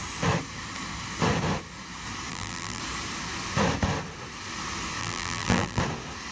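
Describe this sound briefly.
Small turbine jet engine of an RC dragster running with a steady high whine that slowly rises and falls.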